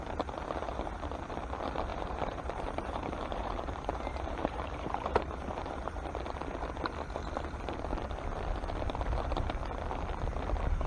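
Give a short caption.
Steady rain pattering on the pond, a dense hiss of small drops.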